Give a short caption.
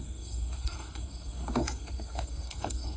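Several small, sharp clicks of a clear plastic produce container being handled and its lid pressed shut, over a steady faint chirping of crickets.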